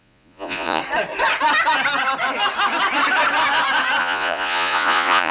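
A crowd of young men and women bursting into loud laughter together about half a second in, many voices laughing at once.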